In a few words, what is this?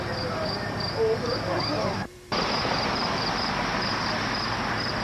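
cricket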